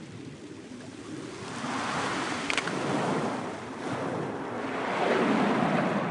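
Small waves breaking and washing over a pebble beach, swelling in two surges, about one and a half seconds in and again about four and a half seconds in. A brief sharp click sounds near the middle of the first surge.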